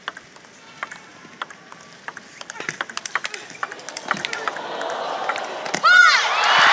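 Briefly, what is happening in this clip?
Table tennis rally: the celluloid-type ball clicking off the bats and the table.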